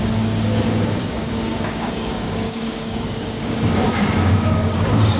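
Plastic soup spoon injection moulding and automatic packing machinery running: a steady low machine hum with a few light clicks from the moving mechanism.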